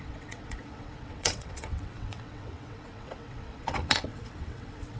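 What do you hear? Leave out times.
Metal parts of a starter motor clinking and knocking as the armature is fitted into its cast aluminium drive-end housing held in a vise: scattered single clicks and knocks.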